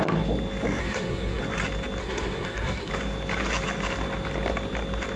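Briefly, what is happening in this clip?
Stiff paper petals rustling, crinkling and tapping as they are handled and glued into a large paper flower with a mini hot glue gun: scattered clicks and rustles.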